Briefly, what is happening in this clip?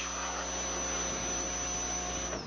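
Electric pressure washer running: a steady motor-and-pump whine under the hiss of the water spray.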